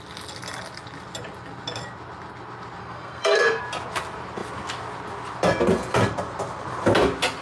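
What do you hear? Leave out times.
Scattered clinks and knocks of ceramic bowls and a metal spoon being picked up and set down, a few of them ringing briefly, with long quiet gaps between.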